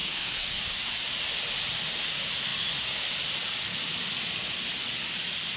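Steady, even hiss of outdoor background noise, with no bird calls or other distinct sounds.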